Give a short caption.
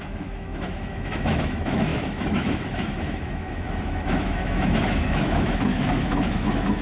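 Two CSX diesel locomotives passing close by, engines running, with wheels clicking over the rails.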